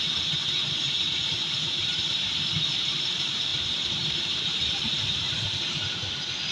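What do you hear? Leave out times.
Metal-cutting band saw running, its blade cutting through a thick round steel bar with a steady high hiss.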